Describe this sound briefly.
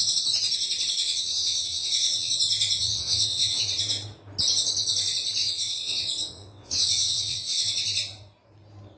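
Caged cililin coklat singing its tight rapid-fire bursts ('tembakan rapat').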